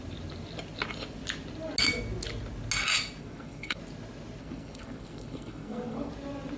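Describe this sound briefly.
Close-up eating sounds of someone eating chicken and rice by hand: chewing and wet mouth clicks.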